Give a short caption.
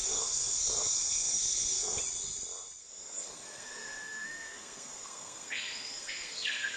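Tropical rainforest ambience with a steady high insect drone.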